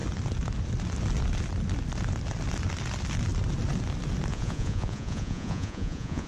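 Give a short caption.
Heavy rain pattering on a tent's fabric, a dense, steady patter of countless small drop hits.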